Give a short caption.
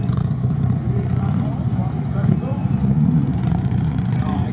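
Street traffic with motorcycles going past: a continuous low engine sound whose pitch slowly rises and falls, with indistinct voices now and then.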